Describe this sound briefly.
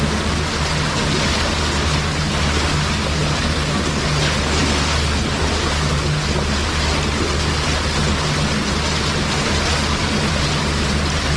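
Bass boat running at speed: the outboard engine's steady drone under a constant rush of wind and water past the hull.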